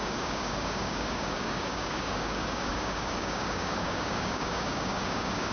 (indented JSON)
{
  "title": "quattropani - wind",
  "date": "2009-10-23 14:05:00",
  "description": "wind in trees near little village quattropani, lipari island.",
  "latitude": "38.51",
  "longitude": "14.92",
  "altitude": "348",
  "timezone": "Europe/Berlin"
}